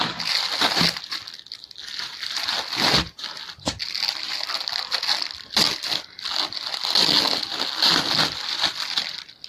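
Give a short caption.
Thin clear plastic polybag crinkling and crackling unevenly as hands handle it and open it around a folded garment, with a few sharper crackles here and there.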